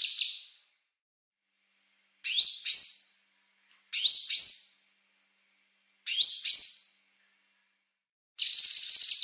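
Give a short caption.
Female blue-masked leafbird (cucak kinoi) calling in fast, closely packed phrases.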